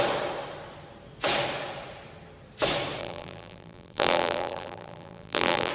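Forearm blows on a wall-mounted "Kamerton" makiwara during forearm conditioning: five heavy strikes about 1.4 seconds apart. Each is a sharp thud followed by a ringing that fades over about a second.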